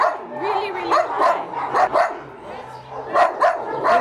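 Dogs in kennels barking over and over in short, sharp barks, with a brief lull about two and a half seconds in.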